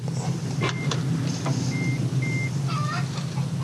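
An EV charging connector clicking home into a Nissan Leaf's nose charge port, then short high beeps from the car as charging starts, over a steady low hum.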